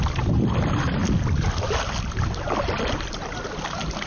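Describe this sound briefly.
Paddling a kayak on flooded creek water.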